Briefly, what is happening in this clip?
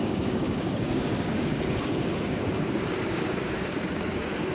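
Helicopter engine and rotor running: a loud, steady rush of noise with a fast, fine chop.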